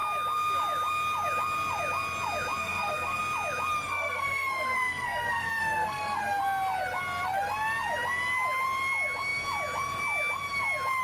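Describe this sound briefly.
Fire engine sirens on an emergency response, heard from inside the moving truck. Two run at once.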